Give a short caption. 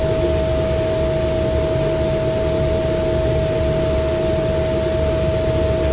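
A quiet room with a faint steady tone and a low hum throughout.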